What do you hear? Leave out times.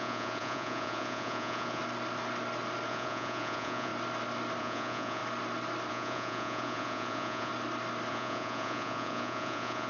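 Phase-O-Matic CNC phase converter running with a steady electrical hum that holds its pitch and level throughout.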